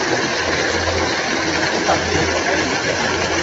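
Water from the outlet pipe of a solar-powered irrigation pump pours in a steady jet and splashes into the water of a well. The pump is running and delivering water.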